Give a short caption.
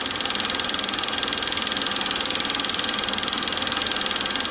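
Steady mechanical running noise of a small motor, with a constant high-pitched whine.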